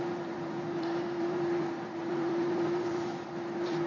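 Doosan DL420 wheel loader running, with its cab overpressure unit, in a dusty shed: a steady machine drone carrying a strong constant whine.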